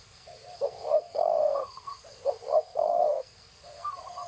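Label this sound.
dove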